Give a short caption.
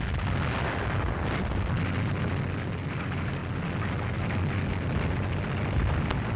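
Battle sound of gunfire and artillery explosions: a long irregular string of sharp shots and booms over a low rumble, on an old newsreel film soundtrack.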